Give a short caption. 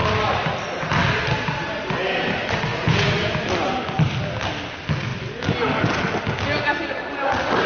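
A ball bouncing repeatedly on a sports-hall floor, with indistinct chatter of several voices in the hall.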